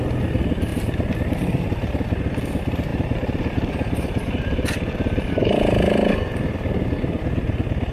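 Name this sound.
motorcycle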